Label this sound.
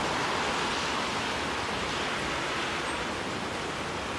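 traffic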